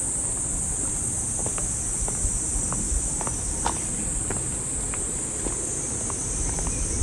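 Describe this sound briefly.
Cicadas droning in a steady, high-pitched chorus, with light footsteps clicking on a stone path.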